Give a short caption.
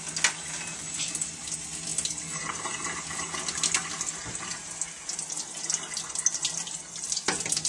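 Water from a faucet running into a stainless steel sink and splashing over a forearm held under the stream, with scattered small clicks and splashes.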